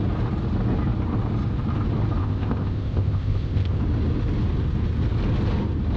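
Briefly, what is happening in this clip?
Cockpit noise of a Cessna 152 on its landing roll: the Lycoming O-235 four-cylinder engine and propeller running with a steady loud drone, mixed with airflow and rumble.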